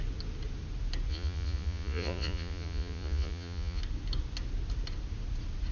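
A long 1/4-inch module bolt being unscrewed by hand from an X13 blower motor: faint, irregular light clicks and ticks over a low steady hum.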